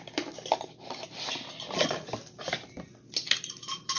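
A hard plastic soap dispenser and dish brush set being handled out of its paper packaging: irregular clicks, taps and rustles, with a sharp click near the end.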